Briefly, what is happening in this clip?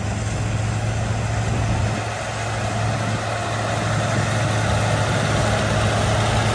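Old farm tractor engines running steadily under load while powering corn pickers through standing corn, a continuous engine hum over the noise of the picking machinery.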